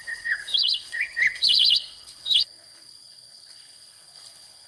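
Songbird calls: rapid trilled notes repeated several times, with a couple of lower notes between them. They stop abruptly about two and a half seconds in, leaving only a faint steady high drone.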